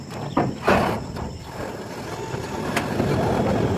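Corrugated steel roofing sheets being handled on the roof: a few knocks in the first second, a sharp tick about three seconds in, and a scraping rustle of metal sheet that builds toward the end.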